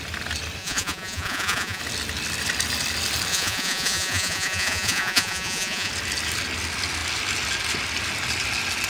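Battery-powered Trackmaster toy trains running on plastic track: a steady, quiet motor whir and wheel rattle, with a few light clicks.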